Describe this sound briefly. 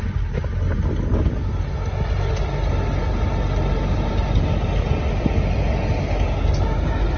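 Old farm tractor's engine running steadily as it tows a wagon along.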